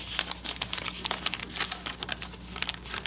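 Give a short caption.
A sheet of kami origami paper crinkling and crackling as hands pleat it accordion-style along its existing creases and press the folds down: a dense, uneven run of small crisp crackles.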